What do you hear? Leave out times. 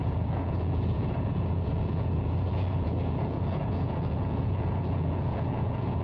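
Ship's diesel engine running steadily: a loud, even low drone with a fast, regular throb.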